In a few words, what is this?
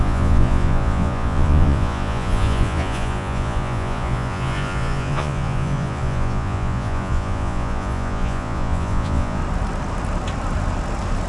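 bicycle bell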